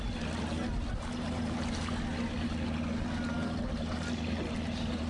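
A boat's inboard engine running at a steady speed, heard from aboard as a constant low hum under a rushing noise.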